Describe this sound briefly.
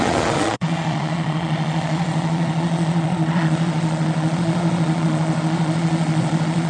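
Claas Lexion 460 combine harvester running steadily under load while harvesting wheat: a continuous low engine hum with the hiss of the threshing machinery.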